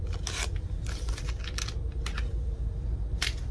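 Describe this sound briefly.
Plastic comic-book bag crinkling and crackling as a bagged comic is handled, in a few short clusters, over a steady low rumble.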